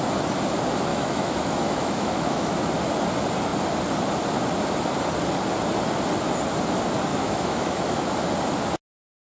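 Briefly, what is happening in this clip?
Steady rushing of white-water river rapids and Naena Falls upstream: a dense, even noise of falling and tumbling water.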